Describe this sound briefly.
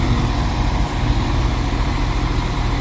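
Northern Ireland Railways diesel multiple unit standing at the platform with its engines idling, a steady low hum.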